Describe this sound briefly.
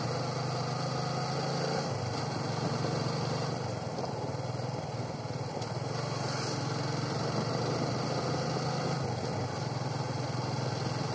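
Motorcycle engine running steadily as the bike rides along at an even pace, with road and wind noise mixed in.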